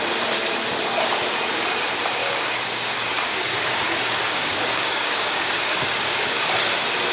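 Steady rush of running water, an even hiss without breaks.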